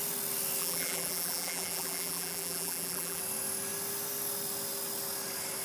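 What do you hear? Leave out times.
E-flite Blade 450 electric RC helicopter hovering: a steady whine from its electric motor and rotor over the rush of the blades.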